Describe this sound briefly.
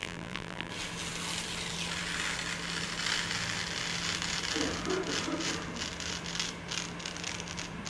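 A sheet of paper being slowly torn apart by hand: a long, crackling rip with paper rustling.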